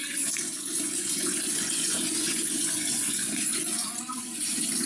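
Water from a wall tap pouring steadily into a plastic basin already partly filled with soapy water, filling it as a disinfectant foot bath.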